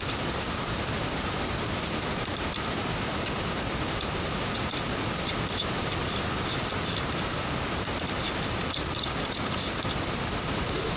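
Small, irregular clicks and ticks from the parts of a Razer Seirēn X microphone stand being screwed together by hand, more frequent in the second half, over a faint steady hiss.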